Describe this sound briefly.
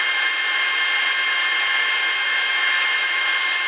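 A Shopsmith-type multi-tool running its scroll saw (jigsaw) attachment to cut out templates: a steady motor whine with several held tones.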